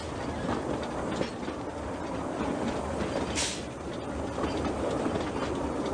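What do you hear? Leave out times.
Narrow-gauge steam train running along the line, heard from an open carriage just behind the locomotive: steady rumble and rattle of wheels and coach.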